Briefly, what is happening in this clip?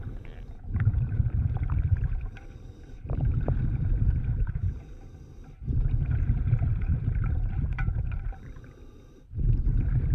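Diver breathing through a regulator underwater.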